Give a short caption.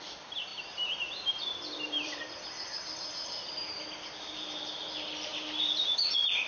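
Birdsong.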